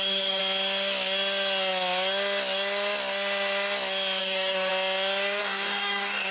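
Stihl MS 391 two-stroke chainsaw held at full throttle while cutting the face cut into a dead madrone trunk. Its engine note stays steady, sagging slightly now and then as the chain loads up in the wood.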